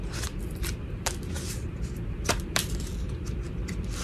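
Tarot cards being handled on a tabletop: irregular, light clicks and slides of cardstock as cards are touched, picked up and laid down.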